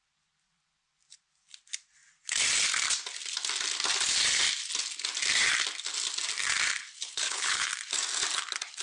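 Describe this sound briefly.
Dry, brittle soap curls crushed and crumbled between the fingers: a few small snaps.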